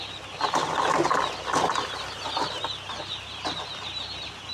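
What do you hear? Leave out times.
A large flock of day-old chicks peeping continuously, many high overlapping peeps at once.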